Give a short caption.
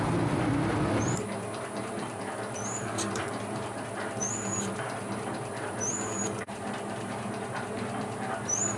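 Metal shaper slotting a keyway in an aluminium pulley bush.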